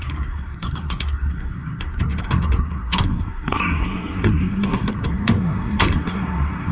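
Irregular light clicks and scrapes of small metal hand tools being handled, while working on a freshly cut copper pipe. A low steady hum comes in about halfway through.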